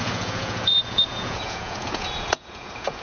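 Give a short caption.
Street traffic noise.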